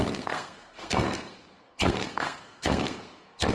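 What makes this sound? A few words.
gunshot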